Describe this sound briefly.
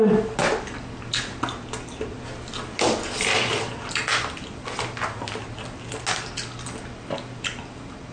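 Close-miked boiled crawfish being peeled and eaten by hand: shells cracking and snapping in many short sharp clicks, with sucking and chewing.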